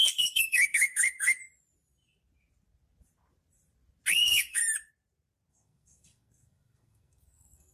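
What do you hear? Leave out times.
Orange-headed thrush (anis merah) singing.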